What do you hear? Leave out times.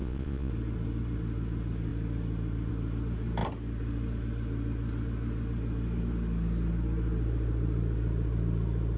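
McLaren MP4-12C's twin-turbo V8 idling steadily.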